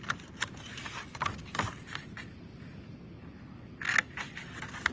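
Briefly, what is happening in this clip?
Small scissors cutting through cardstock: three runs of quick snips with short pauses between.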